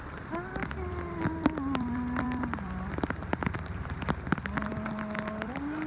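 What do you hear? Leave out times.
Heavy tropical rain pelting the sea and a small open boat: a steady hiss of rain with many sharp drop ticks.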